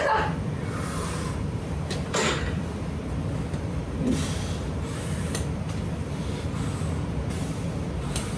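Man starting a set of heavy dumbbell presses on a weight bench: a short sharp knock or grunt about two and a half seconds in as he rocks back with the dumbbells. Then faint hissy sounds repeat about twice a second over a low steady hum.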